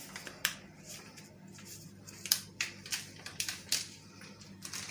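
Milk simmering in a steel pan, giving faint irregular pops and ticks, with a steady low hum beneath.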